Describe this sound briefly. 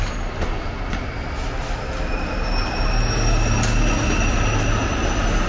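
A train running by.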